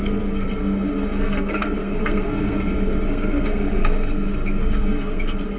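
Stock car's engine running steadily at low speed, heard from inside the caged cockpit, with a few light rattles. It swells briefly about three to four seconds in and eases off near the end.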